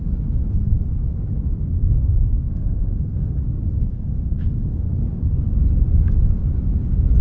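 Low, fluctuating outdoor rumble, with a few faint ticks scattered through it.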